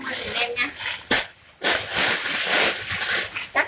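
A clear plastic bag of clothing crinkling as it is handled, a dense rustle lasting about two seconds, preceded by one sharp click about a second in.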